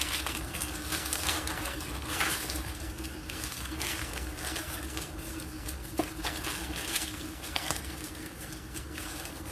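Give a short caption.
Irregular rustling and crinkling from handling things, with scattered light clicks, over a steady faint hum.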